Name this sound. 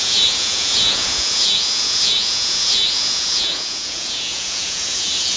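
insects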